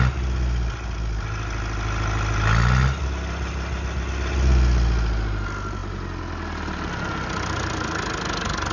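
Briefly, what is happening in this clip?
Perkins 4.236 four-cylinder diesel engine running on test.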